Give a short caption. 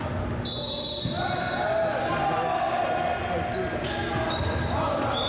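Busy gym during a volleyball match: players' and spectators' voices echoing in the hall, volleyballs bouncing and being struck on the hardwood court, and several short, high, steady referee whistle blasts.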